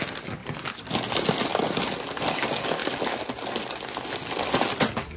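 Packaging being crinkled and crumpled by hand: a dense run of small crackles lasting about five and a half seconds.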